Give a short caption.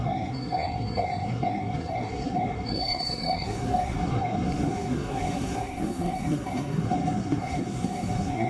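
Japanese level-crossing warning bell ringing in a steady, repeating ding while a JR Kyushu 817 series electric train approaches and passes, its wheels clattering over the rail joints.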